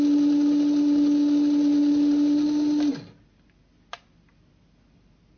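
Stock motor and gears of an RGT Adventurer mini crawler with a 10-tooth pinion, running at a steady speed with one even whine, then winding down to a stop a little after three seconds in. A single sharp click about a second later.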